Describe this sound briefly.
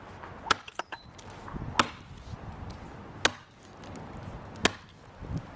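A two-handed machete of pattern-welded high-carbon steel chopping into a standing tree trunk during a chop test of the blade.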